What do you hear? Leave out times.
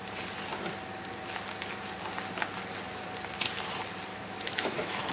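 A spatula folding thick muffin batter in a stainless steel mixing bowl: soft squishy scrapes and light knocks against the bowl.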